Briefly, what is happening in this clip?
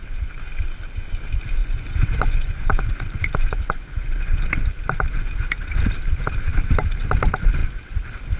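Mountain bike ridden fast down a dirt singletrack, picked up by a camera on the handlebars: a constant low rumble of tyres and wind on the microphone, with frequent sharp clicks and knocks as the bike rattles over roots and rocks.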